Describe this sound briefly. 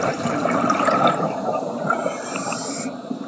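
Scuba diver breathing through a regulator underwater.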